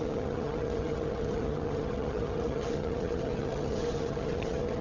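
Soft rubbing and light taps of fingers packing mashed-potato stuffing into hollowed green bell peppers, under a steady hum.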